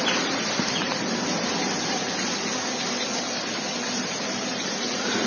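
Steady hiss of water forcing its way out of a burst underground water pipe.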